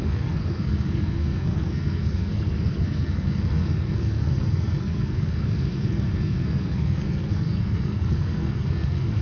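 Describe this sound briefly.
Steady low rumble inside the cabin of a Boeing 787-10 airliner, growing slightly louder as the aircraft begins to move back from the gate.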